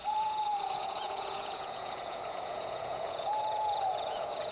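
Night ambience fading in from silence: an owl hooting twice, each hoot held and then dropping slightly at the end, over a steady high, rhythmic chirping.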